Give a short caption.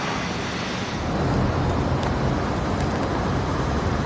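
Outdoor street ambience.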